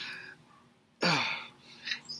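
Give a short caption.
A man grunting with effort through a set of dumbbell curls.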